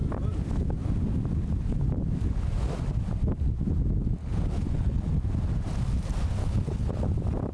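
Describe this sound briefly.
Strong wind buffeting the microphone over the rush of sea water along a sailing yacht's hull as it moves through choppy water.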